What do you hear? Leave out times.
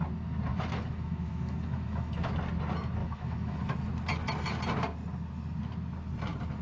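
Tata Hitachi Zaxis excavator's diesel engine running steadily while its hydraulic breaker hammers rock in spells of rapid, evenly spaced blows.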